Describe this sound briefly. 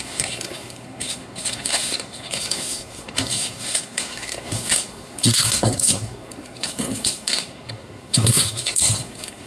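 Paper rustling and light tapping as paper strips are folded into pleats and pressed flat by hand on a paper sleeve pattern.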